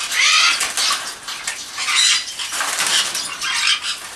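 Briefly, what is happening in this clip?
Channel-billed toucan bathing in a water bowl.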